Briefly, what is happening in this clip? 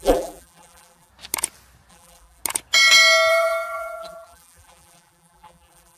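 A few sharp knocks.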